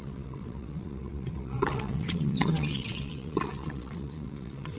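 Tennis ball struck by rackets and bouncing on a hard court during a doubles rally: several sharp pops spread over the second half, the last as a forehand is hit, over a steady low background rumble.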